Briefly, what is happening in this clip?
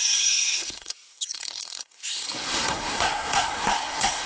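Forging hot steel.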